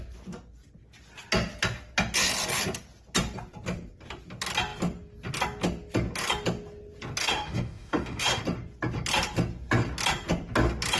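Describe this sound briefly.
Hand tools working on a car's rear suspension: irregular runs of clicks and metal-on-metal knocks.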